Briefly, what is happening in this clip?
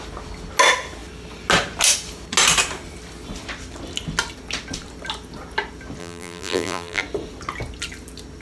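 Spoon scraping tomato paste out of a small can and knocking it into a pot of chili.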